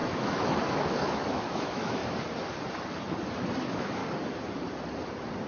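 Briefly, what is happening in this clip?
Ocean surf.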